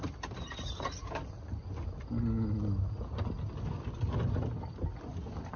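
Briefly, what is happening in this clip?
A vehicle moving slowly over rough grassy ground, with a steady low rumble and scattered rattles and knocks.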